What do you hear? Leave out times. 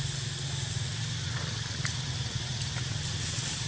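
A steady low rumble.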